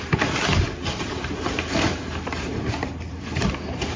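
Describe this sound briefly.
Flour being scooped with a metal measuring cup: continuous rustling and scraping with many small knocks and clicks, over a steady low hum.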